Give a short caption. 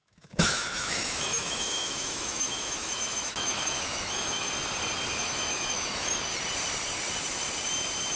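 Hand-held electric drill with a core bit cutting into a stone wall: a steady high whine over a grinding rasp.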